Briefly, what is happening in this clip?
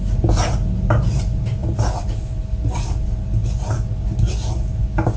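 Wooden spoon stirring a cream sauce in a saucepan, with irregular scrapes and light taps against the pan over a low steady hum.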